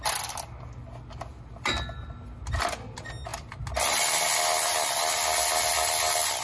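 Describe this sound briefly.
A few sharp metal clicks of the tool being fitted.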